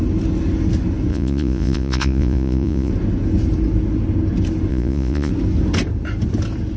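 Car engine idling, heard inside the cabin as a steady low rumble. A few small rattles come through, and there is one sharp click late on.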